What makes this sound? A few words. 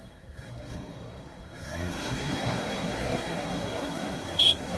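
car engine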